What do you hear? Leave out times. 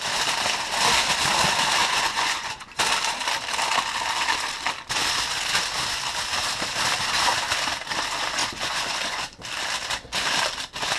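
A few short grinding clicks from a hand salt grinder.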